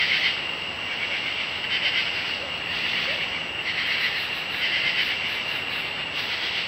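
Evening chorus of insects chirping steadily, swelling in pulses every second or two.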